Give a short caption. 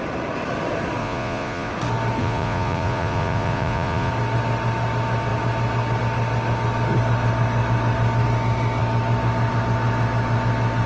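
Hot air rework station blowing steadily over a logic board chip to melt its solder for removal.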